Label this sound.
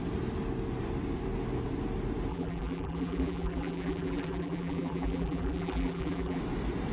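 traffic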